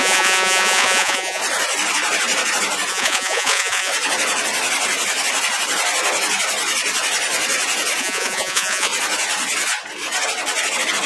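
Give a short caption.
Hand block-sanding of cured Evercoat aluminum-filled body filler with 100-grit paper on a DuraBlock, knocking the filler down on a steel car body.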